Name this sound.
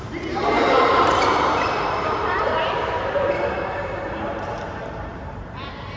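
badminton racket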